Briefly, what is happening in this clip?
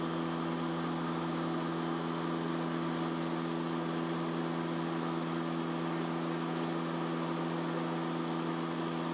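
Cockpit drone of a de Havilland Canada DHC-6 Twin Otter's two PT6A turboprop engines and propellers in the climb.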